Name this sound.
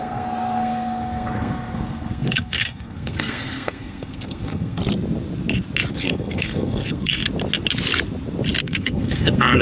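rifle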